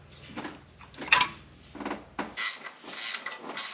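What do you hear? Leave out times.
Hand tools and metal parts clinking and knocking while a power steering pump is fitted in a car's engine bay.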